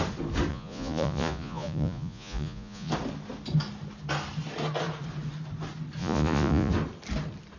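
Clicks, knocks and clatter of things being handled at a kitchen sink, with louder noisy rushes about four and six seconds in.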